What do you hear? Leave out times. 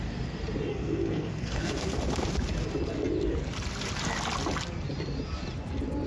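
Domestic pigeons cooing, several low coos. Bathing pigeons flap their wings and splash in a shallow metal tray of water, in two spells.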